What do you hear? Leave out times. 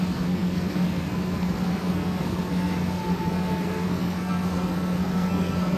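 A steady low machine hum with an even tone that holds throughout.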